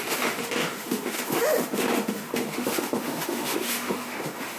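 Three-and-a-half-week-old Australian Shepherd puppies playing and tussling with their mother, giving small whimpers and a short squeal about one and a half seconds in, over a busy scatter of light clicks and scuffles.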